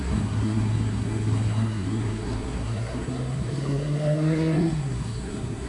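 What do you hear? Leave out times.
Electric go-kart's DC drive motor, spinning its wheels free on a jack stand during its first test run, humming steadily.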